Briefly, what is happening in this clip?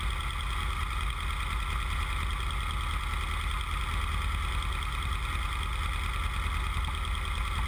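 Van Diemen Formula Renault race car's four-cylinder engine idling steadily, loud and unchanging while the car sits stationary.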